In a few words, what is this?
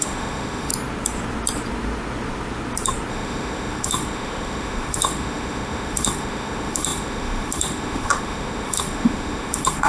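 computer mouse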